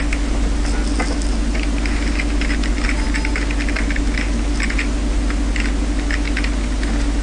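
Typing on a computer keyboard: irregular, quick key clicks, over a steady low hum.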